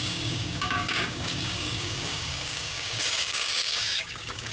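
Sliced tomatoes and onions sizzling in hot oil in a stainless steel wok as they are stirred, with a few light clicks of the utensil against the pan. A louder hiss flares up about three seconds in.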